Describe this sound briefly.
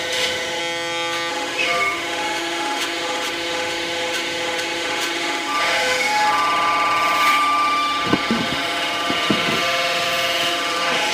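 Electric hair clippers buzzing steadily as they cut the hair at the nape of the neck short, with scattered light clicks.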